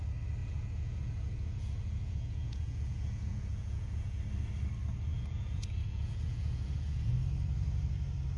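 Steady low engine rumble heard from inside a car, growing a little louder with a stronger hum about seven seconds in.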